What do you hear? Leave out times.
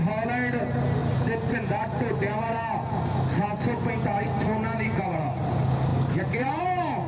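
Diesel tractor engines running hard at full load in a tractor tug-of-war, a Sonalika pulling against a New Holland 5620, giving a steady deep drone.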